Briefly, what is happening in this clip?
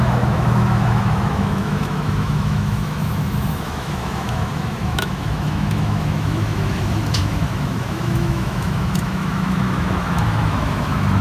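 Road traffic: car engines running and passing close by.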